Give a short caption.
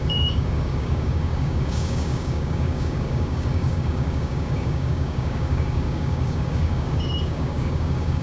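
Gillig BRT transit bus heard from inside the cabin: the engine idles with a steady low drone and a few light clicks and rattles while the bus stands.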